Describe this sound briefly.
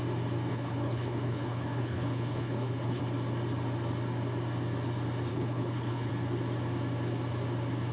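Battery-powered Gillette five-blade razor buzzing steadily from its vibration motor as it is drawn over stubble.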